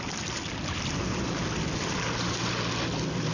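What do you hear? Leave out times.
Wind on the microphone and water lapping, with gusts coming and going.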